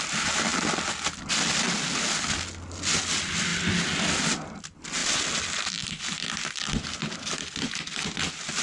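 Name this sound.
plastic bag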